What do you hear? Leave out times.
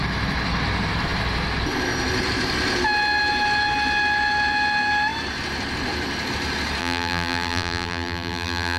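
VT 98 Schienenbus (German diesel railbus) running along the line with a steady drone.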